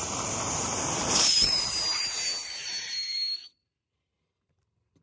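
Black Cat 'Haulin Fast' truck firework burning, its rear fountain spewing sparks with a loud steady hiss. About one and a half seconds in, a high whistle joins, sliding slightly down in pitch. Both stop abruptly about three and a half seconds in.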